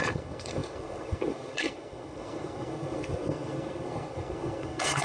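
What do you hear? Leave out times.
Plastic housing and parts of a Makita UC4551A electric chain saw being handled and set down on a hard floor during disassembly: scattered knocks, clicks and light scrapes.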